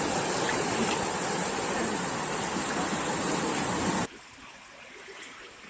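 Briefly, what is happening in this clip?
Rushing floodwater.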